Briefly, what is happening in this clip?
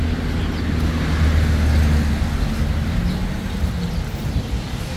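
Street traffic.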